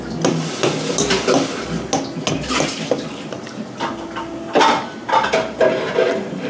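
A metal fork turning raw beef short ribs in their marinade, clinking and scraping against the pan in a run of irregular short clicks. The loudest clink comes a little before five seconds in.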